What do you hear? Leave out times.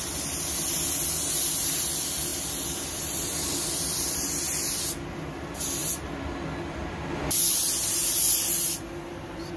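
Automotive paint spray gun hissing as it sprays clearcoat, in long passes broken by a few short pauses when the trigger is let go, over a steady low hum.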